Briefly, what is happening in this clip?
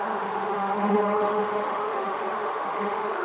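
Many honeybees buzzing together in a swarm: a steady, dense drone, with a few higher held tones coming and going over it.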